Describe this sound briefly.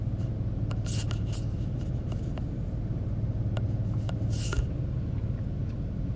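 Steady low room hum, with a few faint, brief scratchy sounds and ticks scattered through it.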